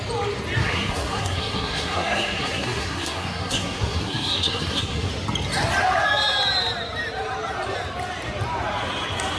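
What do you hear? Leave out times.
Gym noise during an indoor volleyball match: sneakers squeak briefly on the hardwood court now and then, balls hit and bounce, and players and spectators call out, all echoing in the large hall.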